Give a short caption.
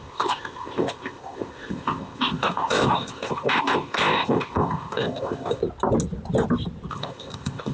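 Typing on a laptop keyboard: irregular clicks and taps in short clusters, with brief pauses between them.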